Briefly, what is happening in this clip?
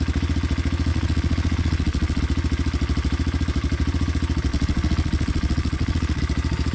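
BSE TTR250 enduro motorcycle's single-cylinder four-stroke engine starting after carburettor work.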